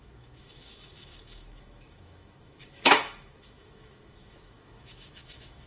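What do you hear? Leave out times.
Kitchen handling sounds.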